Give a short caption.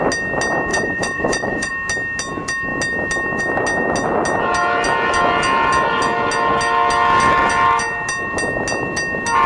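Diesel freight locomotive's chord air horn sounding four blasts.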